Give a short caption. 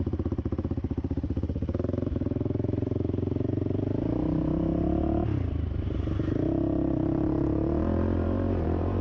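Sport ATV engine running under load on a trail ride.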